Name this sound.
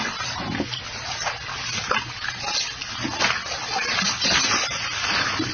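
water splashing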